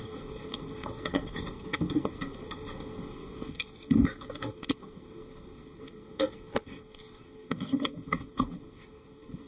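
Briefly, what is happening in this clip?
Scattered light clicks and taps of hand tools and small parts against the metal of a benchtop surface grinder's head, as the wheel guard is fitted and screwed on. Two sharp clicks are the loudest.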